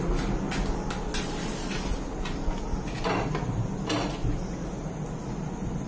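Small clicks and knocks of a gas stove being lit, its knobs turned and a flame struck, with two louder sharp clicks a little past the middle.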